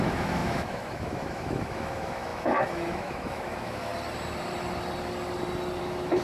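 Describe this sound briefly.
JCB Hydradig wheeled excavator's diesel engine running under hydraulic load.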